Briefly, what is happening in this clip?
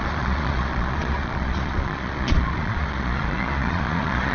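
Road traffic at a signal-controlled intersection.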